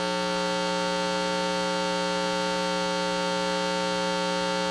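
Steady electrical hum and buzz: several steady tones stacked on top of one another, holding constant throughout.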